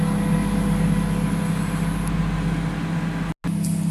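Microwave oven running: a steady electrical hum with fan noise, broken by a brief dropout about three and a half seconds in.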